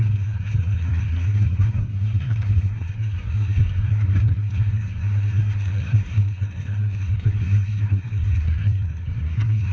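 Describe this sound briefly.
Suzuki Samurai driving at steady road speed: a constant low drone of engine and road noise, dulled by the camera's sealed waterproof case, which the uploader says makes the sound not quite right.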